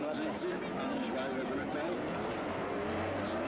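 Several stock-car engines running hard at once on a dirt race track, their pitches wavering up and down as the drivers work the throttle.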